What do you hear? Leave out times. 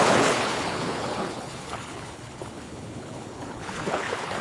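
Sea surf breaking on a sandy beach.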